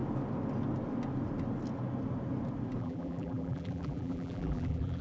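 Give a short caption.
A car's engine and road noise heard from inside the cabin while driving: a steady low hum.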